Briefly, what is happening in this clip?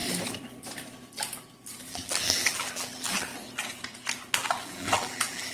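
Dogs eating raw chopped meat off a tiled floor: irregular wet smacking, chewing and licking, with scattered small clicks and taps.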